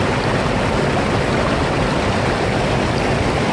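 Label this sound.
river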